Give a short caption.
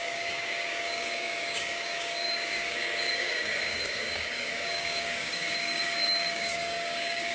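Shark Rocket self-cleaning stick vacuum running steadily: a constant motor whine over the rush of air.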